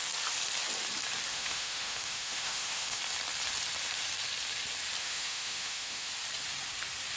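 Beef brisket chunks sizzling in hot oil in a wok with whole spices as they are stir-fried: a steady hiss with the odd faint tick.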